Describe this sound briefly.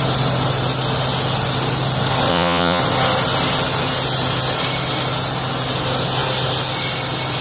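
Wood crusher (sawdust machine) running steadily while shredding wood and blowing sawdust out of its discharge chute: a loud, even rushing noise with a low hum.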